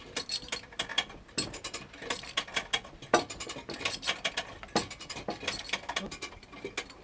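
Come-along hand winch being ratcheted under a heavy load, a dense run of sharp pawl clicks with each stroke of the handle.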